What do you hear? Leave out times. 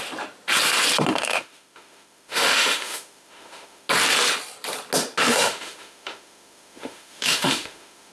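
Plastic toys being kicked and crushed underfoot by a person in high-heeled shoes.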